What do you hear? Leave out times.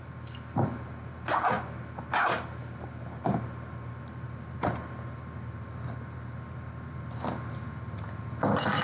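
A pack of 2020 Luminance football trading cards and its wrapper being handled and opened: a series of short, irregular crinkles and clicks.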